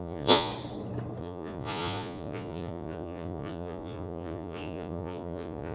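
Cooked black mussel shells clicking as they are handled and pried open by hand, with one sharp click about half a second in, a short rustle a second later and scattered small ticks. A low steady hum sits underneath.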